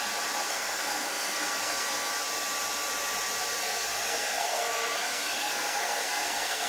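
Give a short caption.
Hand-held hair dryer blowing steadily, a continuous rush of air with a thin steady whine.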